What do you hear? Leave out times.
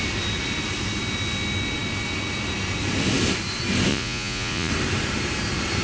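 Jet truck's turbojet engine running while parked.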